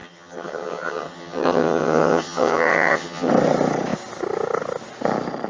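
A domestic cat purring close to the microphone, the purr swelling and easing with each breath about once a second.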